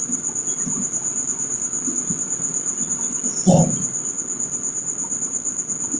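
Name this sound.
cricket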